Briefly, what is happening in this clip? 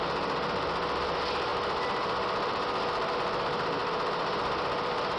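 SWF multi-needle industrial embroidery machine stitching at speed, a steady, rapid mechanical chatter of the needle head.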